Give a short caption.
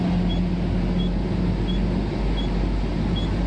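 Container lorry's diesel engine running steadily from inside the cab as the truck moves off.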